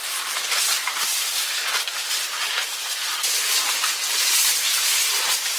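Cattle feeding on fresh-cut green grass at close range: the grass rustling and tearing as it is pulled up and chewed, an uneven run of small crackles.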